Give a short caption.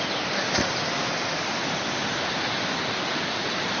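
Steady rush of river water flowing past.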